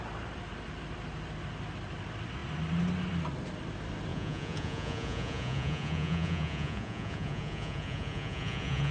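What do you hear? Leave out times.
2005 Ford F-350's 6.0 L Power Stroke V8 diesel cold-starting after sitting two months.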